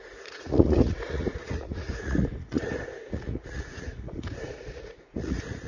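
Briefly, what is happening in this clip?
Footsteps on a concrete path and steps, at walking pace.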